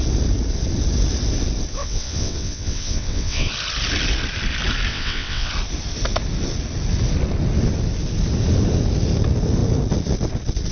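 Wind rushing over the microphone and the rolling of longboard wheels on wet asphalt at downhill speed. About three and a half seconds in, a hiss lasting roughly two seconds as the skater crouches with a hand on the road and slides the board through a corner.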